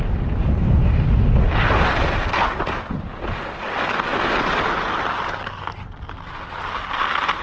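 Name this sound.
skis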